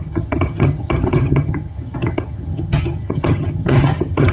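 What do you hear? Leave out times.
Irregular knocks and clicks of a screwdriver and hands on the hollow plastic casing of a Kärcher K2 pressure washer as its housing screws are undone and the casing is handled.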